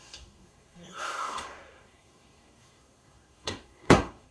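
Two short, sharp knocks near the end, about half a second apart, the second louder, after a soft rushing sound about a second in.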